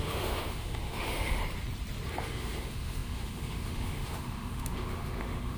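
Steady low rumble of rain and wind outdoors, heard through a covered camera microphone, with a couple of faint ticks.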